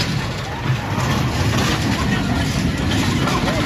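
Spinning roller coaster cars rolling along a steel track with a steady low rumble, over the voices of people nearby.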